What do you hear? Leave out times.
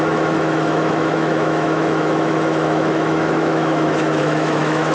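Industrial tree shredder running steadily as it tears up logs and branches: a constant machine hum under a continuous grinding and splintering noise.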